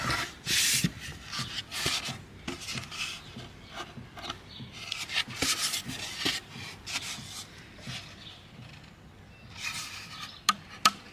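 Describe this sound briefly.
Plywood chair seat being sanded by hand with a sanding block.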